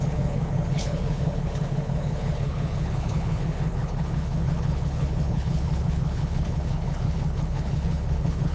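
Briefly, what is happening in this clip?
Caterpillar 3406 diesel engine of a semi tractor running steadily at low speed in traffic, a deep pulsing rumble heard from inside the cab.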